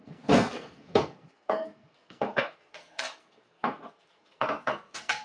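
Kitchen dishes and a stainless steel bowl being handled and set down: a series of separate clatters and clinks, some ringing briefly.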